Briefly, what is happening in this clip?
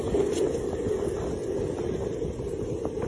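Steady low rushing rumble of wind buffeting the microphone while moving quickly along a road behind a running dog.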